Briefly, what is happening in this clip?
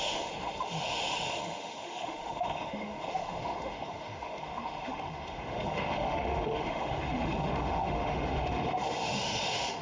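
Scuba regulator breathing underwater: a hiss on each of three slow inhalations and a bubbling rumble of exhaled air between them.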